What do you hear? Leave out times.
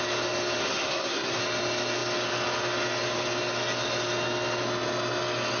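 Foot-pedal-controlled rotary tool with a jewelry burr running at a steady speed with a steady whine, grinding a mould line off a plastic model-kit torsion bar.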